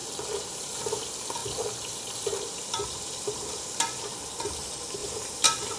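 Diced pork and pork fat sizzling in oil in a pot at low heat as the fat renders, stirred with a slotted spoon that scrapes and clicks against the pot; the sharpest knock comes near the end.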